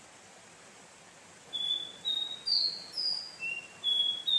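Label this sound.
songbird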